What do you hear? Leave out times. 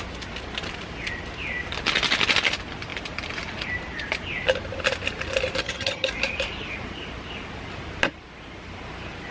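Small handling sounds at a camp table.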